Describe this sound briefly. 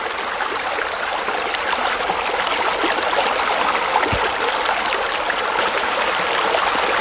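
Steady rush of running, splashing water with three faint ticks spread through it.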